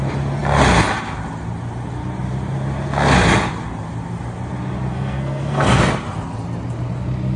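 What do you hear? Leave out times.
Wood chipper engine running steadily at high speed.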